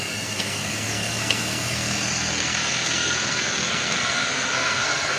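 Siemens Mireo (DB class 463) electric multiple unit approaching on the line, its traction equipment and wheels making a steady low hum, with a few faint ticks.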